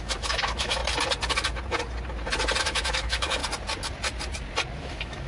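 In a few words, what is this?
ratchet wrench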